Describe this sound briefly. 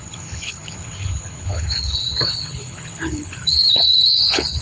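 Insects droning steadily at a high pitch, with three short high chirps.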